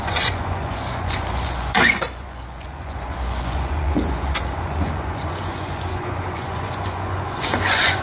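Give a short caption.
Fillet knife slicing along amberjack fillets and scraping the cutting board: scattered short scrapes and knocks over a steady low rumble.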